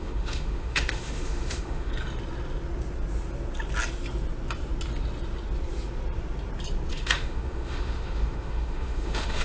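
Scattered light clicks and taps of a die-cast metal toy construction vehicle being handled and turned in the hand, over a steady low hum.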